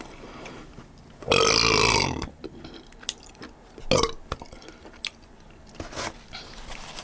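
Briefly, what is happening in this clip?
A woman burping loudly several times into a close microphone after a drink.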